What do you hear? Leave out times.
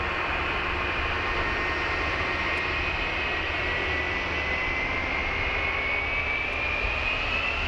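Twin-engine British Airways Airbus jet at taxi power, its engines giving a steady whine over a rushing noise.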